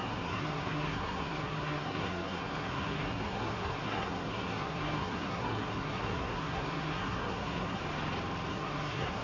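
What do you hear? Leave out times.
Yamaha EF4500iSE generator engine running steadily at an even speed, with no surging or stumbling, its carburetor's emulsion tube and main jet freshly cleaned: the rough running is cured.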